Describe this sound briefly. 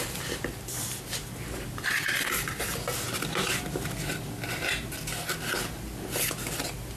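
Cardboard packaging being handled: the flaps of a small paperboard box are opened and an inner box is pulled out, with scattered scrapes, rustles and light taps.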